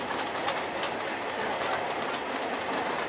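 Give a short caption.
201 series electric commuter train running at speed, heard from the driver's cab: a steady rumble of wheels on rail with faint scattered clicks.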